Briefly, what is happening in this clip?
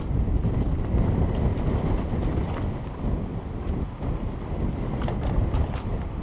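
Mountain bike ridden fast down a dirt forest trail: a steady rumble of wind on a helmet-mounted camera's microphone and tyres on dirt, with constant clattering from the bike's chain and frame over roots and bumps.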